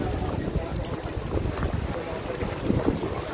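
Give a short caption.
Wind buffeting the microphone in a steady low rumble, with the voices of passers-by in the background.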